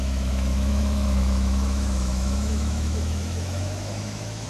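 Mercedes-Benz C63 AMG's 6.2-litre V8 running at low revs with a deep, steady rumble that drops back about three seconds in.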